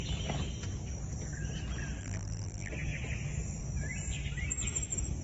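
Backyard ambience: a steady high insect drone with a few faint bird calls scattered through it, one cluster of calls a little louder about four and a half seconds in.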